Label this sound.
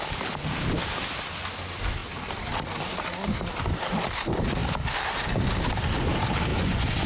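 wind noise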